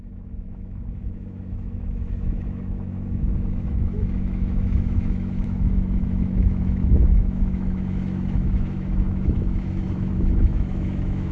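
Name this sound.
boat engine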